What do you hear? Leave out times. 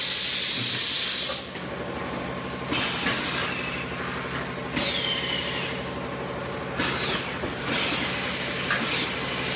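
Roof tile pressing machine running with a steady hum.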